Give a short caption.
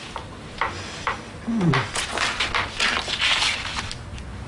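Sheets of paper being shuffled and slid over one another by hand, in irregular rustles and crinkles.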